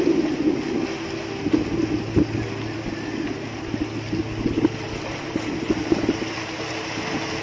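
Steady low hum of a small engine aboard a bamboo outrigger fishing boat, with scattered knocks and thumps as a tuna is hauled in on a handline.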